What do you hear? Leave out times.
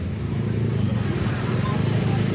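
Busy street ambience.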